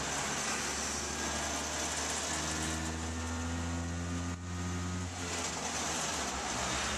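Bus diesel engine running at speed, heard from inside the cab over steady road noise. Its note grows louder and steadier partway through, then falls back about five seconds in, as when the driver eases off or changes gear.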